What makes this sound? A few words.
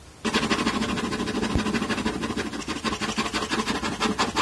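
marker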